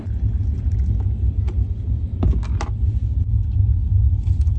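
Deep, steady rumble of a train, with a few sharp clicks about halfway through.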